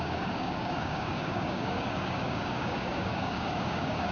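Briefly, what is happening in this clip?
Diesel engine of a large coach bus running steadily at low speed as the bus manoeuvres to park.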